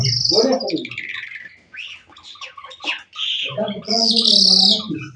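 A caged lark singing: a varied run of short high chirps, trills and warbles, loudest about four and a half seconds in. A lower, voice-like sound comes near the start and again past the middle.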